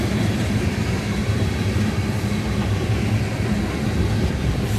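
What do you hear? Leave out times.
Tank cars of a long freight train rolling past close by: a steady rumble of wheels on rail with clickety-clack over the rail joints and some wheel squeal.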